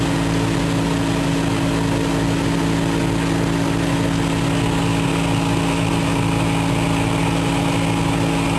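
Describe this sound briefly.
Small 12-volt, 12-watt DC fan running steadily in a homemade ice-bottle air cooler, a steady motor hum with a few held tones over the rush of air blowing out through a PVC elbow outlet.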